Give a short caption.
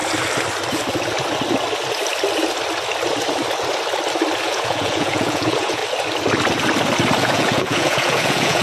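Water running and splashing steadily down a small channel over concrete and plastic sheeting, gradually getting louder.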